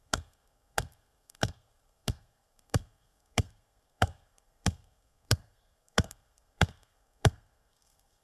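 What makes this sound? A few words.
hatchet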